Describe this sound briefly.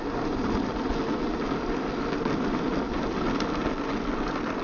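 Steady rushing noise of a drift trike's wheels rolling fast over asphalt as a husky pulls it, mixed with wind on the microphone.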